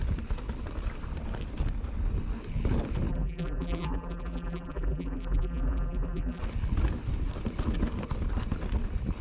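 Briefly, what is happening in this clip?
Mountain bike riding fast down a rocky dirt trail: tyres crunching over dirt and stones, with a dense, steady clatter of the bike rattling over bumps.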